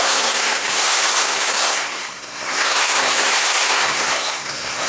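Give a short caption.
Skis sliding downhill on snow, the edges hissing and scraping in surges that swell and ease with each turn, mixed with wind noise on the microphone.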